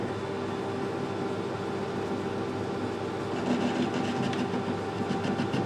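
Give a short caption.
Metal lathe tooling being changed, with sharp metal clicks and knocks from the tool post.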